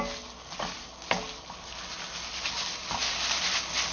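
Wooden chopsticks and a wooden spatula knocking and scraping against a nonstick wok while bracken fern stir-fries in oil, with a few sharp knocks in the first second and a half, then a steady sizzle that grows louder.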